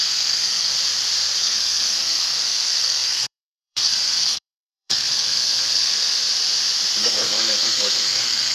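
Several CO2 fire extinguishers discharging together: a steady, loud hiss of carbon dioxide escaping as the cylinders are emptied. The sound cuts out completely twice, for about half a second each, around three and a half and four and a half seconds in.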